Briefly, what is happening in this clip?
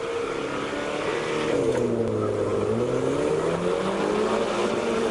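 Mazda MX-5 race car's four-cylinder engine heard from inside the cockpit, pulling away from a standing start and accelerating hard, its pitch rising and dropping back a few times at the gear changes.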